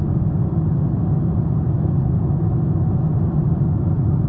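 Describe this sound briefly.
Steady low drone inside the cabin of a Boeing 747-8i airliner in cruise flight: engine and airflow noise, strongest in the low range and unchanging.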